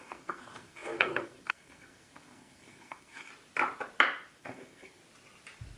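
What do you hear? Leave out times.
Small wooden drawers being pushed into a miniature wooden chest by hand: scattered light clicks and taps of wood on wood.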